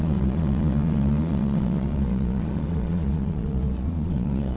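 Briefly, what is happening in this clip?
Cabin noise inside a 2004 Mercedes-Benz O500LE bus under way: a steady low engine and road rumble.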